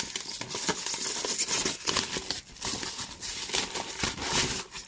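Thin plastic protective wrapping crinkling and rustling as it is handled and pulled off a mini PC, in a continuous run of small crackles.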